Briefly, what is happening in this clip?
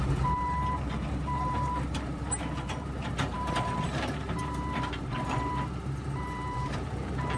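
John Deere 120C excavator's diesel engine running steadily under load as the boom, arm and bucket are worked, with repeated metal clanks from the bucket and linkage.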